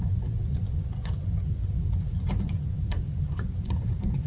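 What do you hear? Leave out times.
A few faint, scattered clicks of a temperature sensor's wire leads being pushed into the contacts of a plastic solderless breadboard, over a steady low hum.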